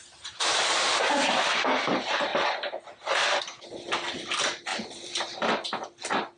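Peel-and-stick wallpaper and its backing paper rustling and crackling as the strip is handled and pressed onto the wall. There is a long rustle about a second in, then scattered sharp crinkles.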